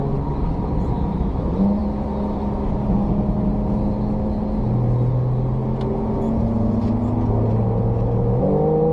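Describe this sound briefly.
Naturally aspirated 3.8-litre flat-six of a Porsche 911 (991) Carrera GTS heard from inside the cabin under hard track driving, the engine note climbing through the revs and dropping back at each gear change.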